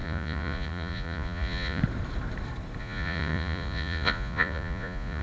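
Wind rumbling on the microphone, with two sharp clicks in quick succession a little after three and a half seconds in.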